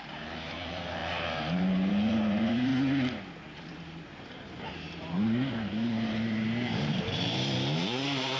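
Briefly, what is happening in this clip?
Two-stroke enduro motorcycle engines revving as the bikes ride past, the pitch climbing, holding and dropping away in three passes.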